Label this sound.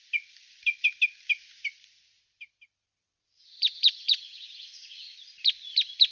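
songbird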